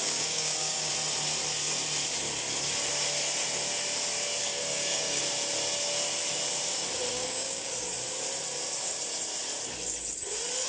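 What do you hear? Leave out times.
A power tool running continuously, its motor pitch wavering as the load changes.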